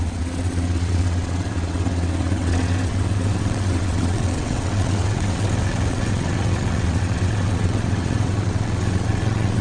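35-horsepower Swamp Runner longtail mud motor running steadily at cruising speed, pushing a loaded boat, a low engine drone under a rush of wind and water.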